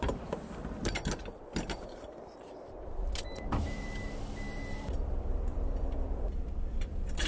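Keys clicking and jangling at a camper van's ignition, then the van's engine starting and settling into a steady low idle. A thin steady tone sounds for about a second and a half as it starts.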